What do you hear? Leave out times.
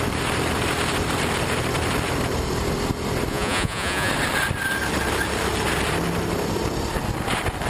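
The 390cc single-cylinder Honda four-stroke engine of a Sodi rental kart, driven hard through a fast lap, its revs falling into the corners and climbing again out of them.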